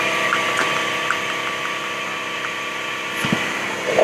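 Steady hum of a laser engraver's air-assist pump and exhaust fan running, just switched on, with a few faint ticks in the first couple of seconds.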